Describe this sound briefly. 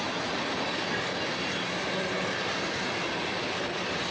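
Mixed freight train of boxcars, tank cars and covered hoppers rolling past close by: the steady noise of steel wheels running on the rails.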